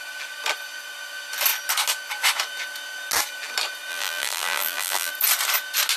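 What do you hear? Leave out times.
Steel vise-grip locking pliers and corner jigs being handled and clamped onto square steel tubing on a steel welding table: scattered small metal clicks.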